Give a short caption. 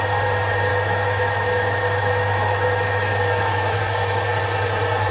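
Sherline micro lathe running with a steady motor-and-spindle whine while a carbide-insert boring bar cuts inside a steel bush.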